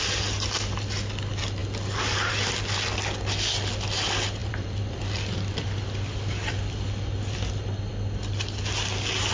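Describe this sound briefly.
Tissue paper crinkling and rustling as hands fold it back from a pair of running shoes in a cardboard shoe box.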